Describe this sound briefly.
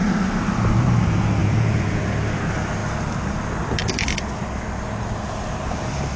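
A car passing on a nearby road.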